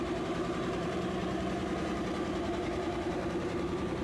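Farmall 706 tractor engine running at a steady, even speed as the tractor drives past close by.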